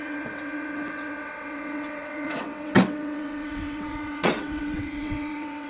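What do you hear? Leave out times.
Log splitter's motor running with a steady hum while the ram pushes a log onto the wedge.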